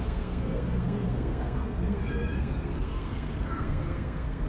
Cathédrale Saint-Maurice dAngers, Angers, France - (597) Stairs to the Cathedral
Stairs to the Cathedral (atmo) with bells at the end of the recording.
ORTF recording with Sony D100
sound posted by Katarzyna Trzeciak